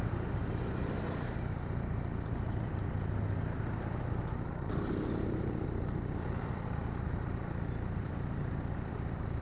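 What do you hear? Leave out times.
Steady motor vehicle and road noise.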